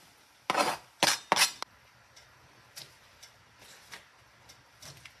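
A plastic cutting board knocking and scraping against the rim of a cast-iron skillet as chopped parsley is pushed off it into the sauce: a click at the start, then a quick run of sharp clatters about half a second in, followed by a few faint ticks.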